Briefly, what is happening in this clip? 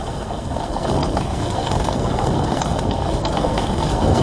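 Mountain bike riding fast down a leaf-covered dirt trail: tyres rolling over dirt and dry leaves.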